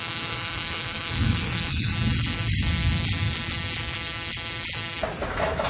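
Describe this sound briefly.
Battery-powered ignition coil tester buzzing steadily as it fires rapid sparks across a spark plug.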